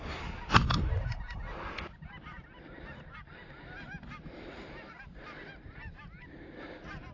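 A flock of geese calling overhead: many overlapping short honks and yelps. For the first two seconds there is heavy breathing right on the microphone, with a loud close knock about a second in.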